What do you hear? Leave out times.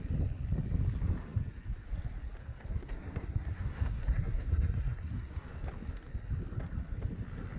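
Wind buffeting the microphone on a mountain bike descending a rooty dirt trail, a rough rumble that swells and fades, with the tyres and bike rattling over the ground in scattered clicks.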